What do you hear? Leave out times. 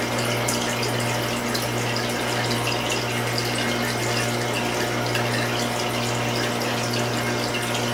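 Saltwater reef aquarium's water circulation and pump running: a steady rush of moving water over a low, even hum.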